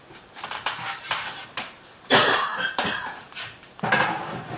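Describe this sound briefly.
Knocks and clatter of a pot and its lid on an electric hob.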